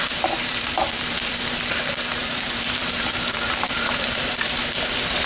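Eggs, hash browns and bacon sizzling on a Farberware 20-inch electric nonstick griddle: a steady hiss with scattered pops and crackles, as a spatula works under the hash browns.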